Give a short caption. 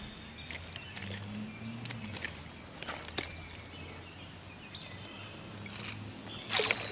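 Small splashes, drips and handling noises of a rainbow trout being lifted out of a landing net over creek water.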